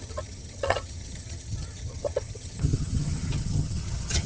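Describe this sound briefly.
Chicken pieces sizzling on a chain-hung grill grate over a fire, with metal tongs clicking and scraping on the grate as pieces are turned and lifted onto a pan.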